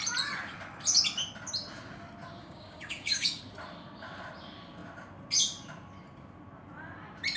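Oriental magpie-robin (kacer) giving about six short, scratchy calls, spread unevenly, with the loudest about half a second in, near the middle and just before the end.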